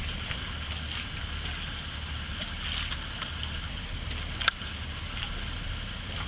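Steady low rumble of a car ferry's engines as it pulls away from the pier, mixed with wind on the microphone. A single sharp click about four and a half seconds in.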